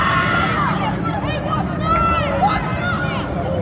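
Distant voices of players and spectators calling out over a steady low background rumble.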